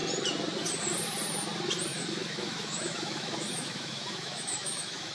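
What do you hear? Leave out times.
Baby long-tailed macaque giving a string of short, very high-pitched squeaks, each rising and falling, about eight in all, over a steady low background rumble.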